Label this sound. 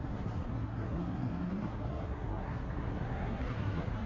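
car traffic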